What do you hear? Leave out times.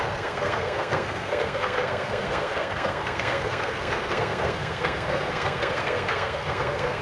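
Wet snow and sleet falling and pattering onto wet ground and surfaces: a steady rain-like hiss of fine patter that keeps on without a break.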